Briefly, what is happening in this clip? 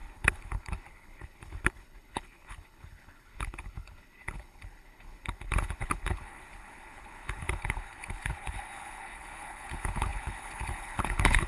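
Mountain bike riding fast down a dry dirt singletrack: a steady rumble of tyres on the dirt and wind over the action camera, with frequent clicks and knocks as the bike rattles over bumps.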